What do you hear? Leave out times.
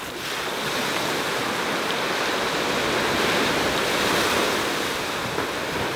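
Ocean surf on a beach.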